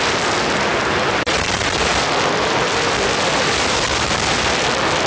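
A field of dirt late model race cars running around the dirt oval, their V8 engines making a loud, continuous din. The sound cuts out for an instant about a second in.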